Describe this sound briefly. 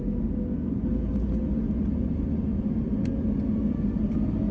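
Pratt & Whitney PW1100G geared turbofan engines of an Airbus A321neo spooling up to takeoff thrust, heard from inside the cabin: a whine rising in pitch over a heavy rumble as the aircraft accelerates down the runway.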